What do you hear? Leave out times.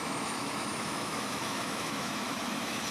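Eurocopter EC135 helicopter starting up: the twin turbine engines spool up with a whine that climbs steadily in pitch while the rotor spins up.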